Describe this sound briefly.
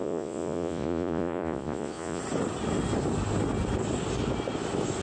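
Turbofan engines of a Boeing 787 Dreamliner airliner running as it rolls out and taxis: a steady, loud rushing noise.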